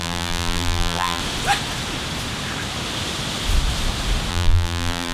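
Two short rising animal calls about half a second apart, over a steady outdoor hiss, with a few low thumps a little past the middle.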